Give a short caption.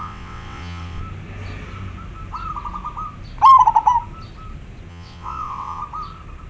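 Zebra dove (perkutut) cooing.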